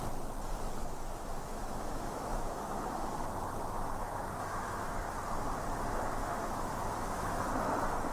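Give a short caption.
Wind rushing steadily through the trees.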